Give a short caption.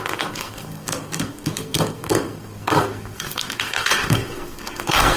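The inner layers of a leather sneaker's sole being torn and pulled apart by hand: compressed cardboard and fiberboard crinkling and ripping in an irregular run of sharp crackles and rustles.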